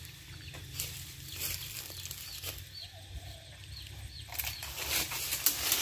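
Leaves and branches of a jackfruit tree rustling and knocking as a long wooden pole is worked up through the canopy, busier and louder in the last couple of seconds. Faint small bird chirps and a short low call come in near the end.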